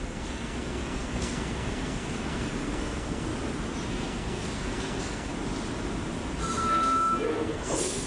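New York City Subway 7 train standing in the station with a steady rumble from the car's equipment. About six and a half seconds in there is a single short steady beep, followed by a brief hiss of air.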